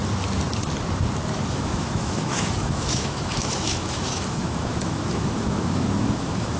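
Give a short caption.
Small wood fire burning with faint crackles and a few sharp pops, over a low steady background rumble.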